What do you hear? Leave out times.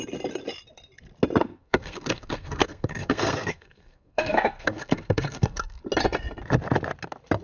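Old flat concrete roof tiles being pried up and broken with a steel pry bar during tear-off: repeated sharp clinks, cracks and scraping of concrete on concrete, with two brief pauses.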